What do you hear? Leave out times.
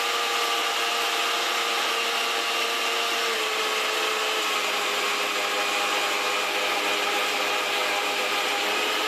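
Electric mixer grinder with a steel jar grinding soaked safflower seeds with water into safflower milk: a few knocks as the jar is set and closed.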